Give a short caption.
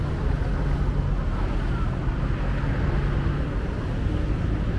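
Steady low rumble of a motor vehicle's engine in street traffic.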